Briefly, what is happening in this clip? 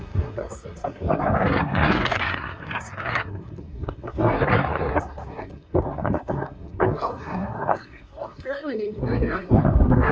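Strong gusty wind buffeting the microphone, coming in loud surges of rumbling noise.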